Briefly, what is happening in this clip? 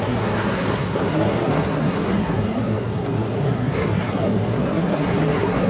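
Multi-engine outboard boats running at speed through choppy water, a steady engine drone swelling and easing as each boat passes, under the rush of waves and spray and wind on the microphone.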